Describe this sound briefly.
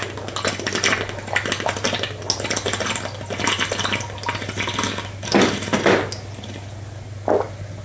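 A person chugging water from a plastic shaker bottle: a continuous run of gulps and swallows.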